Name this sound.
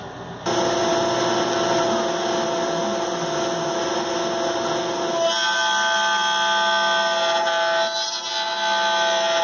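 CNC router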